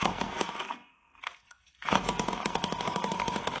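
Ryobi SS30 string trimmer's small two-stroke engine running in two spells: about a second, a short lull, then nearly two seconds more.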